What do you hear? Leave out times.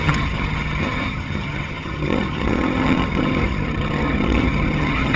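Dirt bike engine running under way, its pitch rising and falling with the throttle.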